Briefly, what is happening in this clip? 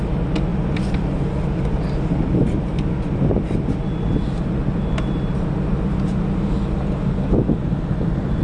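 Steady low rumble of wind buffeting the microphone on a ship's open deck, with a few faint clicks and taps as hands press and fasten the plastic EPIRB casing in its bracket.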